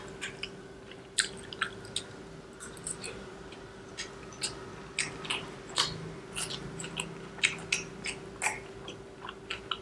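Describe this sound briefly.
Close-miked chewing and wet mouth sounds of a person eating momo and Schezwan paneer fried rice, with irregular smacks and clicks over a faint steady hum.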